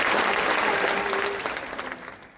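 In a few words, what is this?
audience applause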